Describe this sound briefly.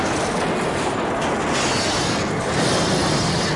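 A police sedan being crushed and dragged under a heavy bridge span: a long, loud grinding and crunching of metal on metal and pavement.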